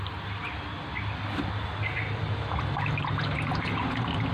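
Water in a plastic fish tub trickling and dripping as a hand dips in and moves it. Small drips and splashes grow busier in the second half, over a faint low hum.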